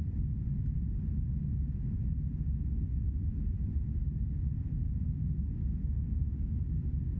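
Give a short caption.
Steady low in-flight cabin rumble of an Airbus A320-family airliner, from engine and airflow noise heard at a window seat over the wing. A few faint steady tones sit above it.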